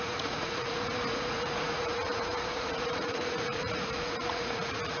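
Steady background noise with a steady mid-pitched hum, and a couple of faint clicks.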